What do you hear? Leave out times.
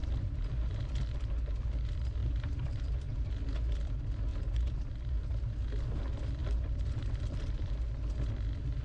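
Heavy, low wind noise on the microphone of a moving mountain bike, with scattered rattles and knocks from the bike jolting over a bumpy dirt trail.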